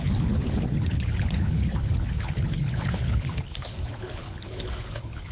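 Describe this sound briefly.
Water trickling and splashing along the hull of a small sailboat moving through the water in a light wind, over a steady low rumble.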